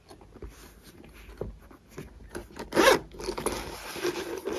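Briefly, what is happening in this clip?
Hands handling small silicone coin purses and toys over a glass dish of slime: a string of rustles, scrapes and sharp clicks.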